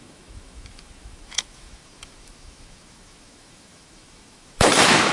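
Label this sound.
gunshot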